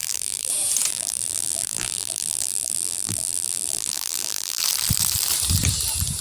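Footsteps and rustling over dry soil and grass, with scattered clicks and a cluster of dull thumps from about five seconds in, over a steady faint high hiss.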